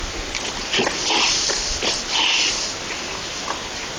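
A miniature pony sniffing at close range: three short, breathy sniffs, about a second in, just after, and again about halfway through.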